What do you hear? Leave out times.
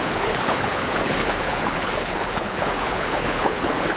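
Seawater rushing and splashing steadily in the surf close by, with a low rumble of wind on the microphone.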